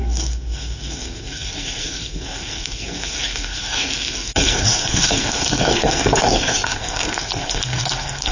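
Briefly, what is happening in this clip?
Wire whisk beating egg yolks and sugar in a stainless steel saucepan: a faint, continuous scraping and swishing, with a few sharp clinks of the wires against the pan.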